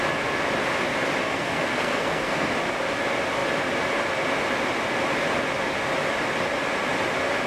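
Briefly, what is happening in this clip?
Moscow Metro 81-775/776/777 (Moskva-2020) train standing at a station platform with its doors open, its equipment giving a steady hum with several steady whining tones, over the even noise of the station hall.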